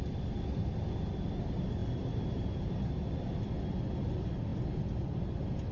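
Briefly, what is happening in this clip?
Car engine at full throttle through a quarter-mile drag pass, heard from inside the cabin.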